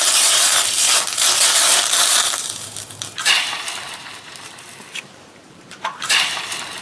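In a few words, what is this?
frying pan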